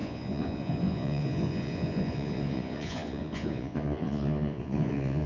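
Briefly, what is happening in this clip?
Alstom Citadis 402 low-floor electric tram rolling slowly past close by: a steady low hum with a faint steady high whine over it, and a few sharp clicks now and then.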